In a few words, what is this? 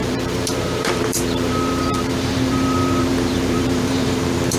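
plant handling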